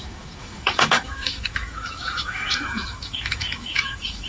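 Three sharp knocks of a blade chopping into wood on a wooden stump block about a second in. Then a utility-knife cutter shaves a green kamagong spoon blank in quick, light scraping strokes.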